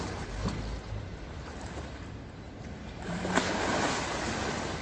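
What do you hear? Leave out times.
Water splashing and sloshing as a polar bear cub swims and paddles in a pool, with a few louder splashes along the way.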